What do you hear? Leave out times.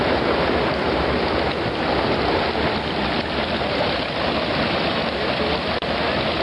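Creek water rushing steadily over rocks and a small cascade, a continuous loud wash.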